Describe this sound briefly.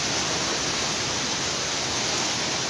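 Heavy tropical downpour: a loud, steady rush of rain pouring down onto a flooded street.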